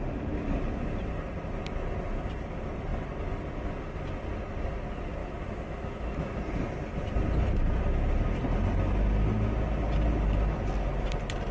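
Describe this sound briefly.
Car driving slowly onto a ferry's steel boarding ramp, heard from inside the cabin.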